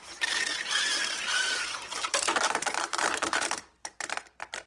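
A Beyblade Burst top, Kolossal Helios, spinning in a plastic stadium, its tip scraping and rattling across the stadium floor for about three and a half seconds, then a few separate clicks as it knocks about.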